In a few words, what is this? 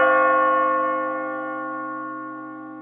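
church bell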